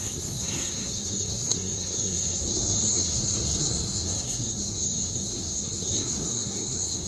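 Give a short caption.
Insects chirring steadily at a high pitch in two bands.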